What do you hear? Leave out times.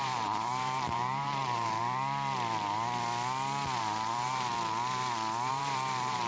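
Husqvarna 542RBS backpack brush cutter's 42cc two-stroke engine running at high revs.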